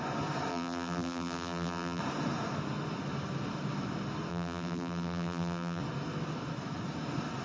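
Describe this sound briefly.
A car's driving noise heard from inside the cabin: steady tyre, road and engine noise while cruising.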